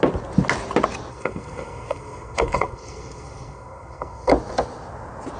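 Scattered sharp clacks and knocks, several in quick pairs, from hands at work in a car's open engine bay.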